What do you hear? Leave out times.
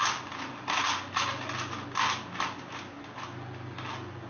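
Rubik's cube being twisted by hand.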